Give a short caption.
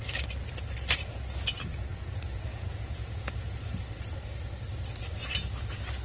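Insects trilling steadily at a high pitch, with scattered sharp clicks and knocks from a small hand tool digging into soil.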